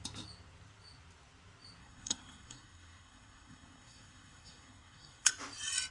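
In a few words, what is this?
spoon and pot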